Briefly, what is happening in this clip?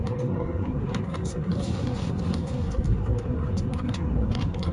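A cat eating wet food from a ceramic bowl, licking and chewing: a run of quick, irregular wet clicks and smacks.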